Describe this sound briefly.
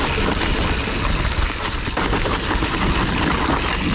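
Wind buffeting the microphone of a chest-mounted action camera on a mountain bike riding a dirt trail, with tyres rolling and the bike rattling and knocking over rough ground.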